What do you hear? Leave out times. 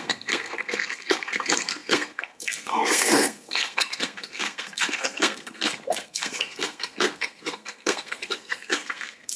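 Close-miked eating: a person chewing with rapid wet clicks and smacks, eating pork-bone galbitang and spicy radish kimchi.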